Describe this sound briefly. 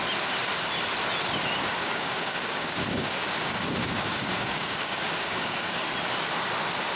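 Steady rushing of river water.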